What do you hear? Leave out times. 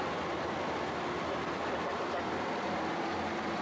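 Vintage Brockway trucks driving past one after another, their heavy truck engines running steadily, with the pitch shifting as each truck goes by.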